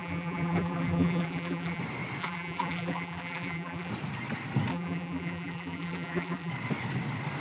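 Hero Splendor motorcycle's single-cylinder four-stroke engine running steadily at cruising speed, heard from the rider's seat mixed with wind and tyre noise on a rough dirt road.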